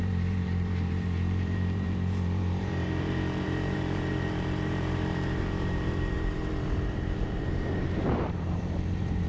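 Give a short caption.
6 hp Storm F6 outboard motor running steadily at high throttle, driving an inflatable boat on the plane.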